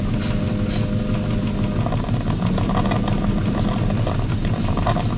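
Wilesco D21 toy live-steam stationary engine running steadily under steam, its cylinder and flywheel turning at an even pace.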